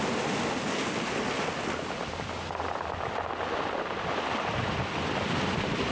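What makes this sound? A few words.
ocean waves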